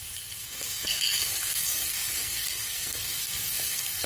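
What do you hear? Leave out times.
A large kitchen knife chopping through green vegetable stems on a wooden cutting board, about a dozen single chops at uneven intervals.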